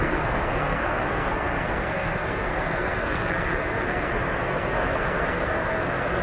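Steady outdoor background noise, an even rushing sound with a low rumble, with a few faint short high chirps now and then.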